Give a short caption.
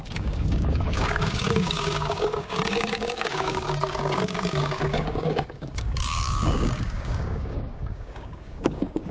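Wind on the microphone and water moving against a plastic fishing kayak, with handling knocks.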